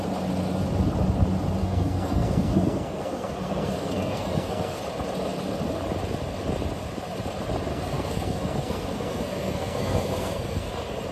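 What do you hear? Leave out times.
Kubota DC70 rice combine harvester running under load as it cuts and threshes rice.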